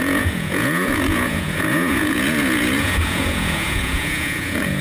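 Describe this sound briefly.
Motocross bike's engine revving up and down again and again as it accelerates and backs off around a dirt track, heard from a helmet camera with wind noise.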